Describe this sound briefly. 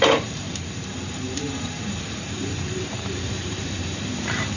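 Water and dosa batter sizzling on a hot tawa: a steady frying hiss that swells a few times, with light clicks and scrapes of the ladle as the batter is poured and spread.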